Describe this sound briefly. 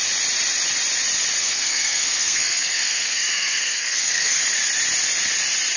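Electric drill with a masonry bit boring into a cement wall, running steadily and loudly.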